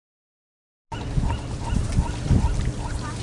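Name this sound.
bird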